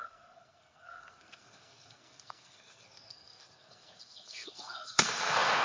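A single shotgun blast about five seconds in, its report ringing on for most of a second. Before it, faint bird calls.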